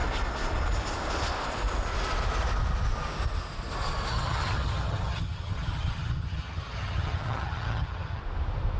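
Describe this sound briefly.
Airliner jet engines. First a twin-jet airliner climbing away, a fainter rumble that grows steadily.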